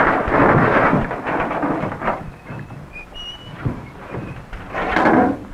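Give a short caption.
An aluminium canoe being launched and paddled on still water: several hollow knocks on the metal hull, between stretches of paddle strokes splashing and dripping.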